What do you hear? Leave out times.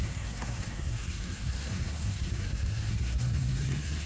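Spray-paint can spraying in a steady hiss, the can fed with air from an inflated inner tube through a plastic hose, over a low rumble.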